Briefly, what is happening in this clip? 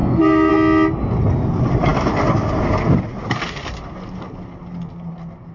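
Steady road and engine noise inside a truck cab at highway speed.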